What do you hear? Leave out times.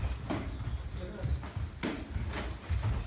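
Full-contact karate sparring: irregular, rapid thuds and slaps of punches and kicks landing on bodies, with bare feet striking and shuffling on the floor, over a heavy, uneven low rumble.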